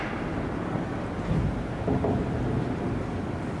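A roughly 100-year-old TITAN traction freight elevator running as the car travels: a steady, smooth low rumble with no knocks or jolts.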